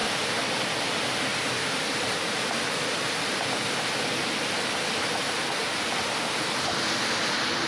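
Steady hiss of rushing water from a nearby waterfall, with a few faint light clicks.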